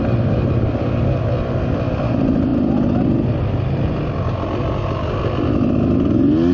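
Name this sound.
motorcycle engine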